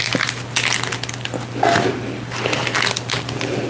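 Foil wrappers of Pokémon Ancient Origins booster packs crinkling faintly as the packs are handled and shuffled in the hands, in scattered short, irregular crackles.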